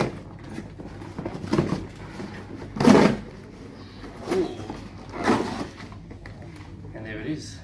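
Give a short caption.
Cardboard shipping box being pulled and torn open by hand: a string of ripping and rustling noises.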